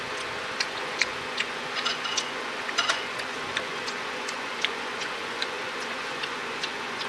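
A java macaque chewing with its lips smacking, a string of irregular wet clicks, busiest around two and a half seconds in, over a steady low hum.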